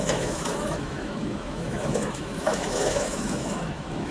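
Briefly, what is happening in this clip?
Bakery production-line machinery running: a wire-mesh cooling conveyor carrying baked dry-cake slices, with a steady hum and irregular light clicks and rattles.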